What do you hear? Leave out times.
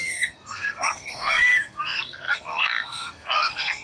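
A herd of pigs squealing over one another, many loud overlapping squeals in quick succession.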